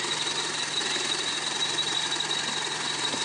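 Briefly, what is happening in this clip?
Nissan Z24 2.4-litre four-cylinder petrol engine running just after a cold start at about freezing.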